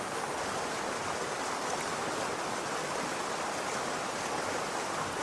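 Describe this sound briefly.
Shallow rocky mountain creek rushing over stones.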